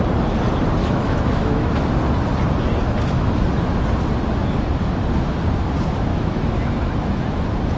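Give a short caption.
Busy outdoor walkway ambience: indistinct chatter of passers-by over a low rumble.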